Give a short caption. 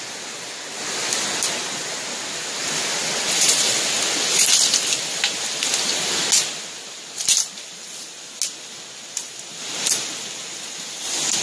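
Rustling through dry leaves and forest undergrowth, rising and falling, with a dozen or so sharp snaps and taps of twigs and a stick scattered through it.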